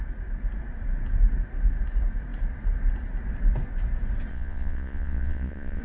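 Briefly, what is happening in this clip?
Road noise inside a moving car's cabin: a heavy low rumble from engine and tyres, with a faint steady tone above it and scattered light clicks.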